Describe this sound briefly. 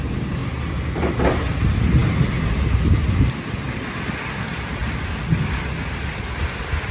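Steady heavy rain splashing on a wet concrete yard.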